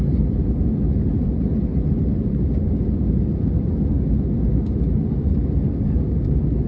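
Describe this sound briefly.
Steady low rumble of a commercial airliner's engines and airflow, heard from inside the passenger cabin in flight.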